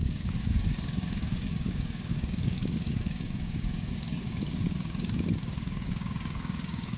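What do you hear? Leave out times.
Agricultural spraying drone's rotors droning steadily in flight, with a heavy low rumble.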